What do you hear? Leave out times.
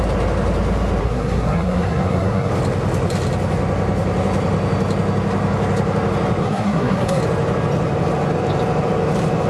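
Semi truck's diesel engine running steadily while driving, a loud low drone with road noise and scattered brief clicks and rattles.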